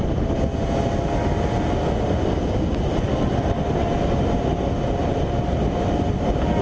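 Quad bike engine running hard at road speed, its note climbing slightly as it pulls, under heavy wind noise on the microphone.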